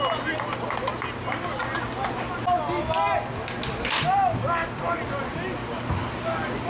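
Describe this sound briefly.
Indistinct shouting and calling from players and people on the sideline during an outdoor football game, voices overlapping throughout.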